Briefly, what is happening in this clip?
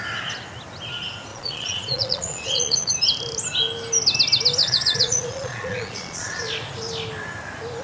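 Birds singing and calling outdoors: scattered high chirps.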